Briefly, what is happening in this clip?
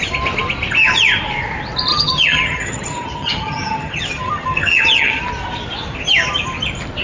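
Several small birds chirping and calling.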